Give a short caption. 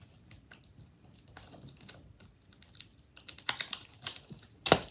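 Packaging being torn and crinkled open as a Blu-ray is unwrapped.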